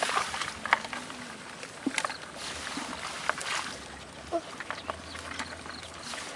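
Dry straw and grass rustling and crackling as a hand rummages through it in a wire-mesh fish trap, with many small irregular clicks.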